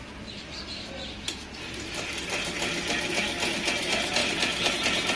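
Belt-driven pico (edging) sewing machine head running with a rapid, even clatter of its links and gears, growing louder about one and a half seconds in. The mechanism has just been oiled during a service.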